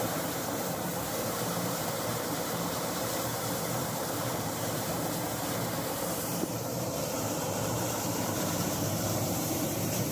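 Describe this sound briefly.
Belt-driven paddy threshing machine running steadily, its spinning drum beating the grain out of bundles of rice stalks held against it.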